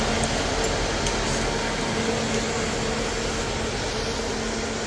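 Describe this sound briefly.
Diesel multiple-unit train running through the station.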